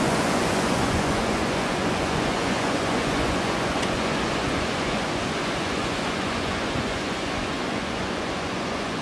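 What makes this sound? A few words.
wind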